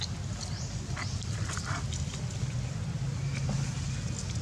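Baby macaque giving short high squeaks, with scattered crackling and clicking from dry leaves and a paper juice carton being handled, over a steady low hum.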